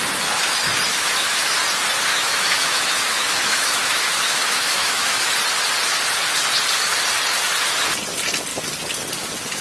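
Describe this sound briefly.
Steady rain falling on mango leaves and the ground, with low rumbles now and then through the first part.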